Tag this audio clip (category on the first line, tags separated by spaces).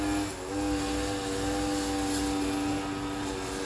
Sound effects > Human sounds and actions
mower grass